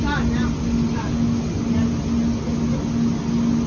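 Inside a Siemens S200 light-rail car moving along a subway platform: the low rumble of the train running, with a low tone pulsing on and off about twice a second.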